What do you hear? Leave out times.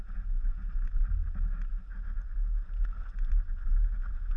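Downhill mountain bike riding a rough forest trail: heavy wind rumble on the camera microphone, with tyre noise and the rattle and knocks of the bike over rocks and roots.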